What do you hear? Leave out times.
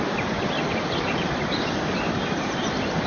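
Steady rush of a swollen river in flood, its fast water running through submerged bushes, with small birds chirping briefly now and then over it.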